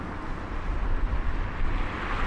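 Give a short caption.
A steady noisy rumble with two swells.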